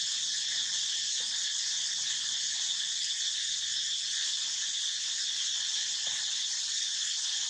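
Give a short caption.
Steady, high-pitched insect chorus droning without a break.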